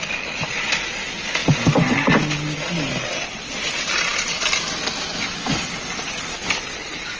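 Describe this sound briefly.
Irregular splashing and rustling as a fish is hauled in on a hand line over the side of a wooden boat.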